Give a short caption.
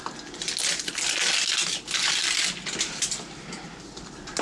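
Plastic packaging crinkling and rustling with small clicks as toy blind capsules are opened by hand.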